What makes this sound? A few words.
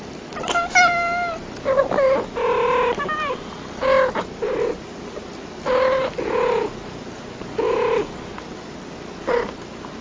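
cat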